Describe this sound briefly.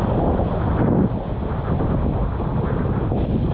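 Wind buffeting a helmet-mounted action camera's microphone, a loud steady low rumble, mixed with rushing water as a longboard rides a small breaking wave.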